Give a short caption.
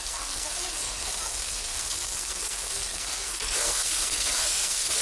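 Curry masala of onion, tomato and curry leaves sizzling in oil in a kadai while it is stirred with a spatula.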